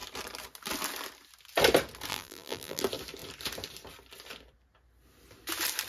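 Plastic packaging crinkling and rustling as a bagged pack of diamond-painting drill packets is handled and unwrapped. The rustling is irregular, loudest about two seconds in, and stops briefly before picking up again near the end.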